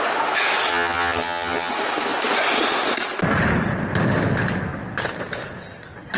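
Noisy crowd din, then, after an edit, about four loud bangs and thuds a second or more apart, heavy in the low end, as a protest rally is forcibly dispersed.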